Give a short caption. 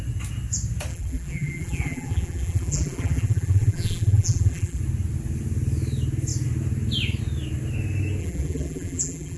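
Small birds chirping over and over, with several quick runs of rapidly repeated high notes, over a steady low rumble.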